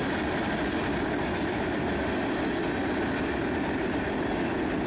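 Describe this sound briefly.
Freight cars of a long CSX train rolling past over a concrete rail bridge: a steady, loud rumble and clatter of steel wheels on the rails.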